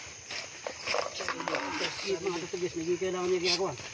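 A person's voice holding one long, drawn-out tone for about two seconds in the second half, after a few short knocks and rustles.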